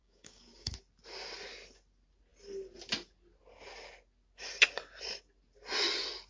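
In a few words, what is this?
breathing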